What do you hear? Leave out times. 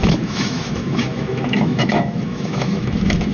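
Scattered metallic clinks and knocks over a low steady hum.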